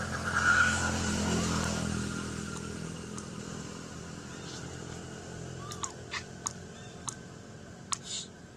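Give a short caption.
A motor vehicle passing.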